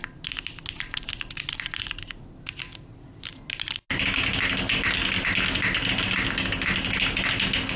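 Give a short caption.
Fast typing on a custom mechanical keyboard with lubed Cherry MX Black linear switches, no case foam and GMK Hanok keycaps: a dense stream of keystrokes broken by a few short pauses.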